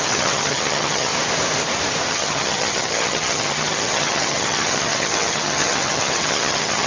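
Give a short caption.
Heavy rain falling steadily on roofs, cars and wet pavement, an even hiss with no let-up.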